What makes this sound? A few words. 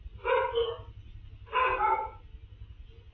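dog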